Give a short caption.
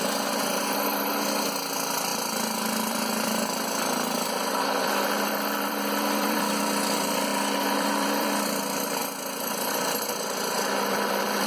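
Scroll saw running steadily while its blade cuts through MDF, giving a constant machine hum.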